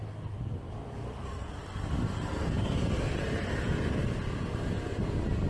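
Street traffic noise with wind buffeting the microphone, growing louder about one and a half seconds in.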